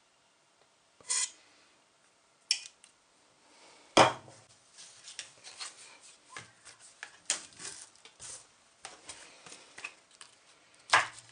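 Light kitchen handling sounds: a few sharp clicks and knocks of utensils being picked up and put down on a wooden worktop, with a dull thud about three and a half seconds in and another knock near the end, and small rustling and scraping sounds in between.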